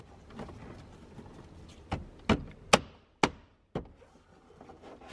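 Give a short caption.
Plastic interior trim panel of a BMW E46 Touring being fitted back in. It rubs and scrapes against the rubber weather strip.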